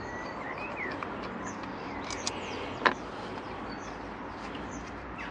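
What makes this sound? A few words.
ratchet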